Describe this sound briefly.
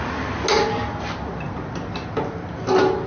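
Metal clanks and knocks as a gas tank is handled and fitted onto a small generator engine: a handful of sharp hits, some with a short metallic ring.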